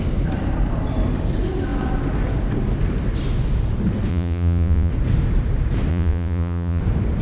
essen, gelände zeche zollverein, salzlager, kabakov installation
ausstellungshalle im ehemaligen salzlager auf dem gelände des weltkulturerbes zeche zollverein, besuchergruppe und schritte in die installation "der palast der projekte" von ilya & emilia kabakov
soundmap nrw
social ambiences/ listen to the people - in & outdoor nearfield recordings